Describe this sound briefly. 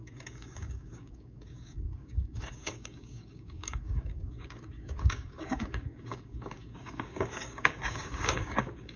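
Paper scraps and a clear plastic pouch rustling and crinkling as hands rummage through them.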